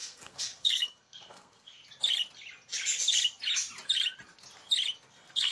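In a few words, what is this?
budgerigar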